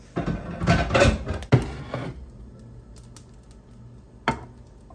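A ceramic plate being handled on a glass stovetop: about two seconds of rubbing and clatter with a sharp knock partway through, then one more click near the end.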